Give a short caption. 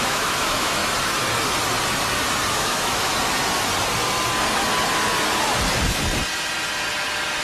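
Heavily distorted, effect-processed logo soundtrack: loud hiss with faint warbling pitch glides.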